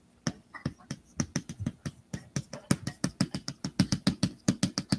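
Chalk tapping on a blackboard as a row of data points is dotted onto a graph: short sharp ticks, a few at first and then several a second.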